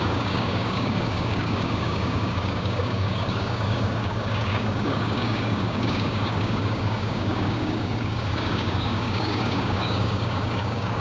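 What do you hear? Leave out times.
Heavy diesel earthmoving machinery running steadily with a constant low engine hum, with a few faint knocks over it.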